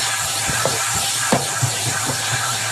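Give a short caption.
Hot-air brush (hair dryer brush) blowing with a steady hiss and a low motor hum while it is worked through hair, with a few knocks from handling.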